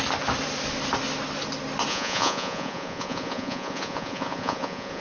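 Scattered clicks of a computer mouse and keyboard, a few louder ones among lighter taps, as arrows are drawn in a chess program, over a steady low hum.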